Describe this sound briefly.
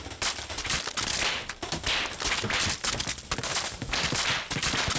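Dozens of inflatable watermelon-print toy balls bouncing down wooden stairs and across a hardwood floor: a dense, fast run of overlapping bounces.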